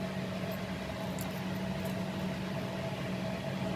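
A steady low hum with a fainter higher tone above it, as from a running appliance or electrical mains, with a few faint ticks in the first two seconds.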